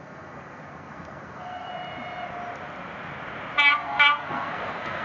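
Electric locomotive sounding two short horn blasts close together about four seconds in, over the growing rush of the approaching train.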